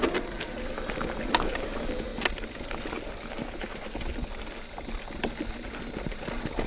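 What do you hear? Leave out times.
Mountain bike riding over a dirt trail: tyres running over loose dirt and rocks, with frequent short knocks and rattles from the bike over bumps.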